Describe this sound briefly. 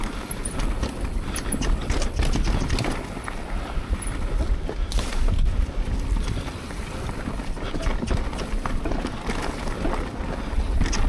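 Mountain bike being ridden over a rough dirt trail: a fast, irregular clatter of knocks and rattles from the tyres, chain and frame over bumps, over a steady low rumble.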